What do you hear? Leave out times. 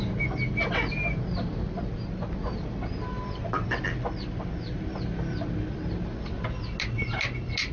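A francolin (teetar) calling.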